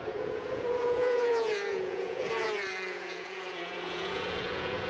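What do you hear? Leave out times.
Racing superbike engines running hard around the circuit, their pitch climbing and dropping over and over with gear changes and throttle lifts.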